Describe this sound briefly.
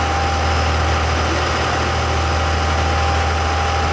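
Sportfishing boat's engine running steadily under way: a deep, even hum with a thin steady whine above it, over the rush of the wake.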